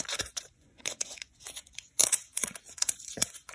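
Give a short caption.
Clear plastic wrapping and sleeves around trading cards being torn open and crinkled by hand.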